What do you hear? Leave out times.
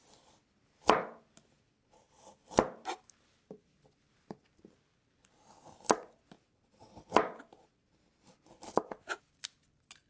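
A kitchen knife cuts through raw chestnut shells on a cutting board and pares them in the hand: sharp, separate cuts and scrapes at irregular intervals.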